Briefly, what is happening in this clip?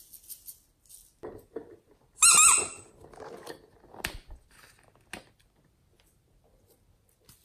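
Small plastic bottles and containers of glitter and sequins being handled, shaken and set down: scattered short clicks and rattles.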